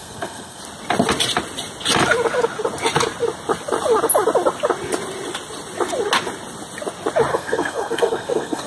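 Pet rat breathing with a wheezy, crackly rattle, many short crackles in quick irregular succession, with a few sharp sneezes. These are the signs of his chronic upper respiratory infection.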